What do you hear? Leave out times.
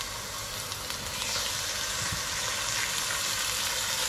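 Pork neck fillets searing in hot oil in a pot.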